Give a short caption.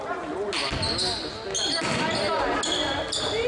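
Basketball game on a hardwood court: a ball bouncing and many short knocks of play, with players' and spectators' voices calling out, echoing in a large sports hall.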